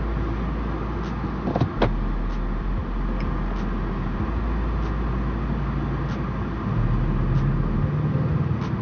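2022 Kia Stinger GT-Line's 2.5-liter turbocharged four-cylinder running through its quad-tip exhaust as the car drives off, heard from behind. The engine note gets louder about six and a half seconds in.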